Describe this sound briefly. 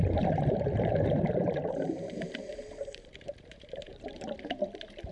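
Underwater bubbling of a diver's exhaled breath, heard through the camera housing.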